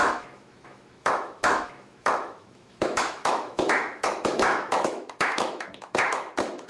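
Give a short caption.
A slow clap.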